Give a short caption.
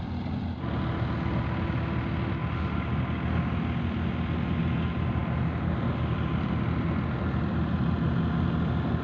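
Tractor-driven threshing machine running steadily under load as dried berseem clover plants are fed into it, a deep engine drone with a steady whine above it.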